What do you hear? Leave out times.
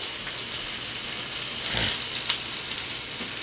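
Sliced onions and tomatoes sizzling in oil in a frying pan.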